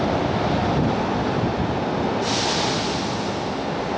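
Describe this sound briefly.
São Paulo Metro Line 2 train pulling out of the station.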